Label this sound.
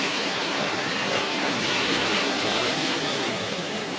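ocean surf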